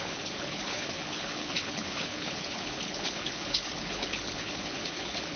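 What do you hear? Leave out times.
Heavy summer rain.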